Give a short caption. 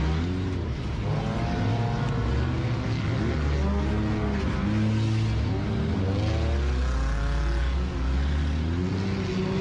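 Engines and tire squeal heard from inside a Grocery Getter enduro race car running in traffic, the engine revving up and down.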